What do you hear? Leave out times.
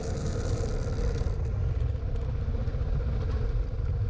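Dirt motorcycle running while riding a gravel road, heard from a bike-mounted camera with wind on the microphone.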